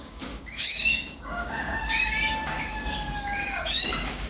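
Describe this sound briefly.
Canaries chirping.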